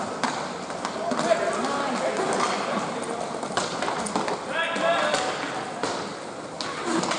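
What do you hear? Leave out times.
Indistinct voices calling out during an inline hockey game, with scattered knocks and taps of sticks and puck on the rink floor and boards.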